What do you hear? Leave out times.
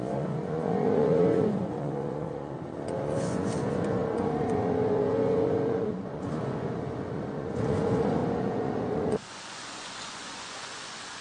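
BMW X3 xDrive30i's 2-litre four-cylinder petrol engine accelerating hard from inside the cabin, its note rising through three pulls with a drop at each upshift.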